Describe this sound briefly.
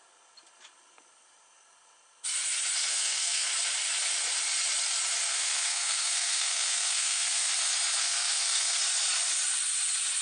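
Compressed air hissing through the air line into a model diagonal paddle steamer engine.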